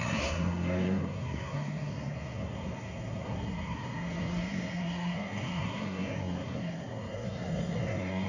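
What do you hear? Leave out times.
Radio-controlled aerobatic model airplane's motor and propeller buzzing in flight.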